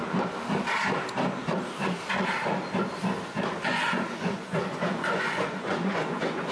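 Steam tank engine pulling away with a train, its exhaust chuffing in a steady run of beats, a couple to three a second, over a hiss of escaping steam.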